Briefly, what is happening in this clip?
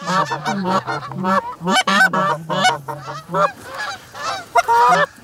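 A flock of Canada geese honking.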